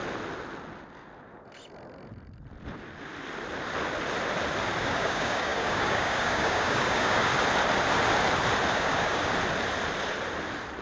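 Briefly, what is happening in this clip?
Air rushing over the onboard camera's microphone on a slope-soaring model glider in flight, with no motor heard. The rush swells and fades with airspeed.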